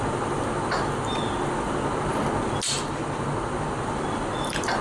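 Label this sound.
parrot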